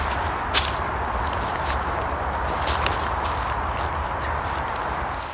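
Footsteps pushing through dense, dry undergrowth: steady rustling of brambles and dead vegetation with scattered sharp snaps of twigs, over a constant low rumble.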